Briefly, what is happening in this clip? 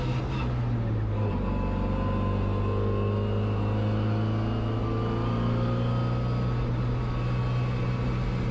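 MGB race car's 1.8-litre B-series four-cylinder engine at racing speed, heard on board.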